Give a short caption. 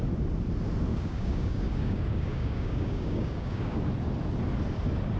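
Ocean surf breaking and washing over a rocky shoreline, with wind buffeting the microphone. The sound is loud and steady throughout.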